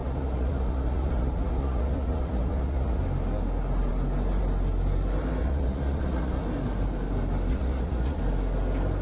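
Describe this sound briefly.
Kirovets articulated tractor's diesel engine running steadily with a deep low hum as the tractor pulls slowly out of the workshop bay.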